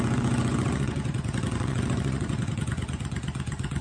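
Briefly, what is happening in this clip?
Yamaha V-Star 650's air-cooled V-twin, fitted with Vance & Hines Short Shots exhaust, starting and running loudly.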